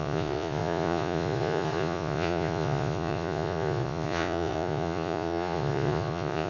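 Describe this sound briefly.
Blacksmith's forge running steadily while the steel knot heats, with a low hum under the noise.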